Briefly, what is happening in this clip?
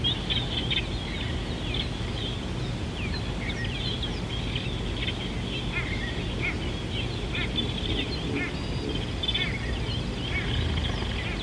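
A chorus of many wild birds chirping and calling at once, a dense run of short high notes and whistles that never stops, over a low steady background hum of open bush.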